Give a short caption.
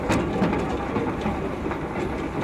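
2 ft narrow-gauge steam train running along the line: a steady rumble of wheels and carriages, with irregular clicks and knocks from the rails.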